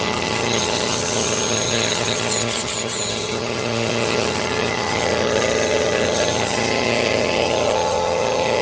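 Central Pneumatic 21-gallon cast-iron, oil-lubricated vertical air compressor running steadily during its break-in, with air blowing freely out of the open hose end. A few light clicks come about two and a half seconds in.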